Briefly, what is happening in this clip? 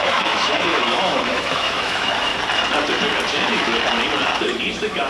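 Handheld burr coffee grinder being cranked, crunching coffee beans with a steady grainy grinding noise.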